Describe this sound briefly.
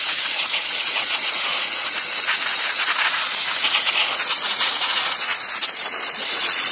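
Pressure-pot sandblaster nozzle blasting play sand onto a metal bench end.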